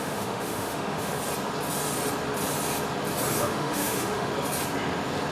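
Aerosol spray-paint can hissing in a series of short bursts, about a dozen, spraying paint onto a car fender.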